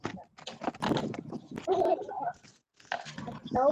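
Indistinct talking in short broken snatches, mixed with scattered clicks and knocks, with a brief lull about three seconds in.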